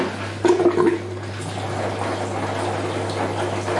Washing machine 5 pause to drain
Various sections of washing machine cycle.